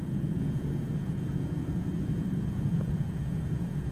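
Steady low rumble of a jet aircraft high overhead.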